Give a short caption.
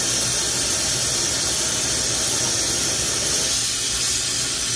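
Bench-mounted glassworking torch burning with a loud, steady hiss while glass is heated in its flame.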